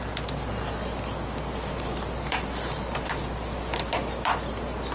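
Metal snap fasteners on a leather valet tray clicking about four times as its corners are pressed together, the snaps not staying closed. Faint bird chirps in the background.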